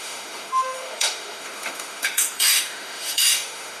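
Chicken curry simmering with a steady sizzle in the pan, while a metal spoon clinks sharply against the pan and a small steel cup about five times, the loudest clinks about two and a half and three and a half seconds in.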